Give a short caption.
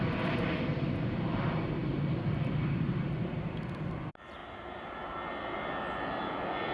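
Jet engines of an Airbus A320-214 airliner (CFM56 turbofans) climbing out after takeoff, the noise sweeping downward in pitch as it passes and draws away.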